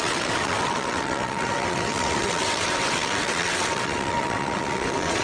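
Indoor revolving carpet ski slope running, with snowboards sliding on the moving surface: a loud, steady rushing rumble with a thin high whine.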